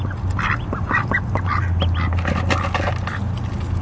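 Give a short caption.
Pekin ducks quacking in short, repeated bursts on and off throughout, over a steady low background rumble.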